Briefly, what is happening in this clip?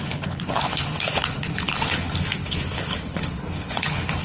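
Origami paper crinkling and rustling in the hands as a folded paper boat is worked and creased, in many short, irregular crackles.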